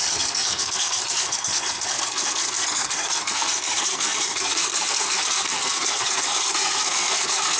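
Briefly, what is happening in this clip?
Chaff cutter driven by an electric motor through a belt and flywheel, chopping dry fodder stalks.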